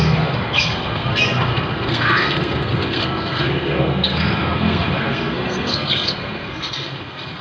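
Caged songbirds in a bird shop chirping: short, high chirps come several times a second over a steady background din, thinning out near the end.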